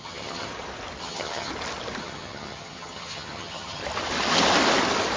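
Small waves lapping and washing on calm water, a steady wash with faint splashes that swells louder for about a second, a little past four seconds in.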